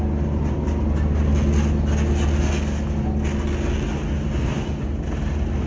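A loaded pallet being hand-pulled across a trailer's ridged metal floor, rattling and clattering unevenly, over a steady low engine hum.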